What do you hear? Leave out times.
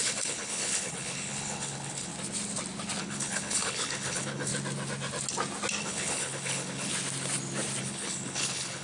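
Labrador retriever panting in faint, irregular breaths, with a few sharp clicks. A faint low hum sits underneath through most of the stretch.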